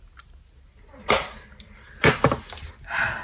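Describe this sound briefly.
A few sharp clicks and clacks of makeup brushes and product cases being handled and set down.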